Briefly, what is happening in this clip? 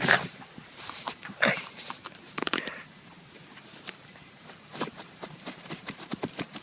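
Dachshund digging in dry dirt with its snout in the hole: a run of short scratching, scraping and crunching sounds of soil and paws.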